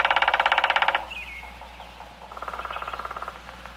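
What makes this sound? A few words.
woodpecker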